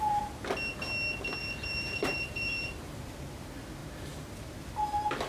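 A hoverboard's buzzer beeping: a short low beep, then a steady high-pitched beep lasting about two seconds, and another short low beep near the end. A few sharp knocks sound in between.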